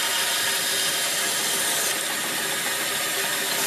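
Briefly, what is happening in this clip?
Band saw running steadily with its blade cutting through a small hardwood block.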